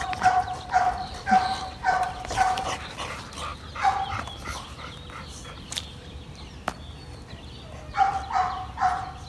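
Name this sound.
dog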